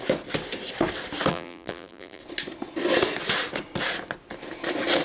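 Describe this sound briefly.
A knife blade slitting the paper packing tape of a cardboard box in a series of short scratchy cuts and tears.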